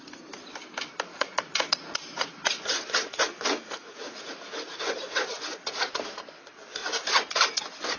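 Farrier's rasp filing the wall of a freshly shod horse's hoof in quick, repeated strokes, a few each second.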